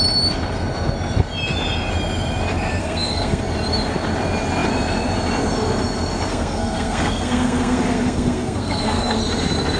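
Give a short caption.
Empty steel ore wagons rolling slowly past, with a steady low rumble and repeated thin, high-pitched squeals from the wheels and brakes as the air-braked train slows to a stop.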